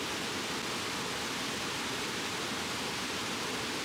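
Water pouring over a dam's curved spillway face in a wide sheet, a steady, even rush of falling water with no breaks.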